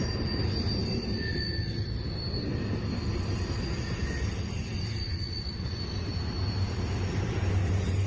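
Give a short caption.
Freight cars of a long trash train rolling past with a steady rumble of steel wheels on rail.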